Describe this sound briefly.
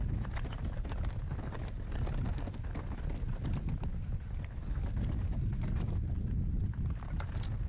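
Mountain bike riding fast down a rough trail, with wind rumbling on the microphone and a dense, irregular clatter of tyres and bike parts rattling over rocks and roots.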